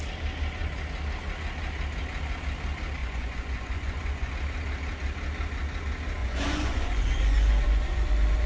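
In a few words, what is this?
truck engine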